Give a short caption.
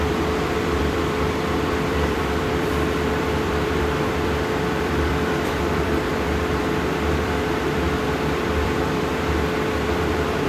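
Stationary diesel railcar train idling at the platform: a steady, loud engine and air-conditioning hum with a constant mid-pitched whine and a pulsing low rumble.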